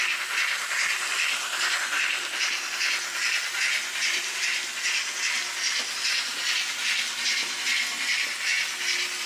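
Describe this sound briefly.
Steam locomotive chuffing.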